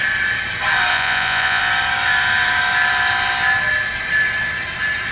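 Horn from the sound decoder of an HO-scale Union Pacific ES44AC model locomotive, played through its small onboard speaker. A short blast comes at the start, then after a brief gap a long held blast from about a second and a half to three and a half seconds in, over a steady rushing noise from the running train.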